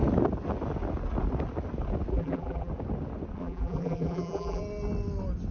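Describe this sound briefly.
BMW M4 Competition's twin-turbo straight-six heard from inside the cabin while driving, with a steady low rumble.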